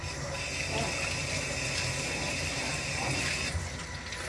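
Water running steadily, like a kitchen tap, starting just after the start and cutting off about three and a half seconds in.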